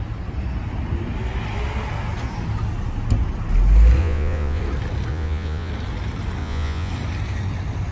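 A police patrol SUV driving off slowly: a steady low engine and tyre rumble, with a brief heavier low thump about three and a half seconds in.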